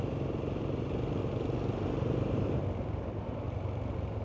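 Motorcycle engine running while riding at road speed, with a steady low hum and rushing road noise. The sound gets a little quieter about three seconds in.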